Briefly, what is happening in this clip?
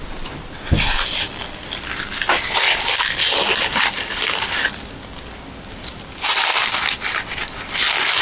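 A cloth rubbing and rustling over a monocular's knurled metal eyepiece, wiping off resin polish, in repeated spells of rubbing with short pauses between.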